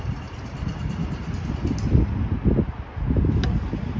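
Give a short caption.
Hands working among hoses and connectors in a car's engine bay as the lines are disconnected: irregular rustling, scraping and bumping, with a few sharp clicks.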